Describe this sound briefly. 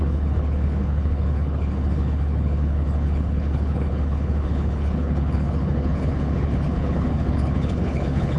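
Cummins ISC six-cylinder diesel of a Blue Bird CS transit bus running steadily while the bus is under way, heard from inside the cabin.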